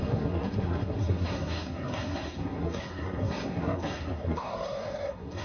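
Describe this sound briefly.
A historic PCC streetcar running on its rails: steady rumble and wheel noise on the track, with the motor whine rising in pitch as the car picks up speed.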